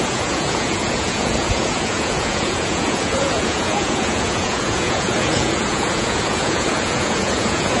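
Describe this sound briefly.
Small waterfall cascading over mossy rocks.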